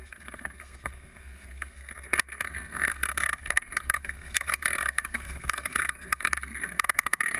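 Wind rushing over a hang glider's wing-mounted camera microphone in flight: a steady low rumble with rapid crackling buffeting, growing louder about two and a half seconds in.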